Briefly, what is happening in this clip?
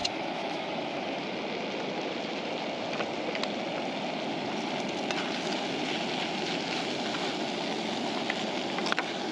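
Chicken pieces sizzling in a frying pan, a steady hiss, with onion added to the pan.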